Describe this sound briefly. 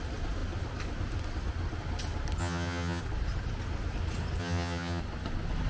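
Outdoor background noise: a steady low rumble with a few faint short clicks.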